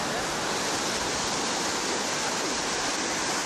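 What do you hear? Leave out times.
Steady rushing sound of sea surf on a beach, an even noise that neither swells nor fades.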